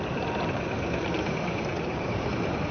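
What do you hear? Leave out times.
Gauge 1 model trains running along the layout track, a steady rolling rumble of wheels on rail.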